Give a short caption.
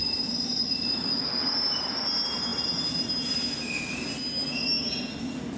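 London Underground S Stock train running into the platform and braking to a stop: a steady rumble of wheels and motors throughout.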